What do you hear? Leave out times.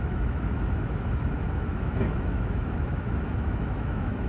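E7 series Hokuriku Shinkansen train running, heard inside the passenger cabin: a steady, even running noise with a faint steady high tone in it.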